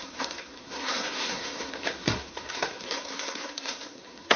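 Plastic bag of frozen diced potatoes O'Brien being handled and opened: crinkling and rustling, with a few sharp clicks, the loudest about two seconds in and again near the end.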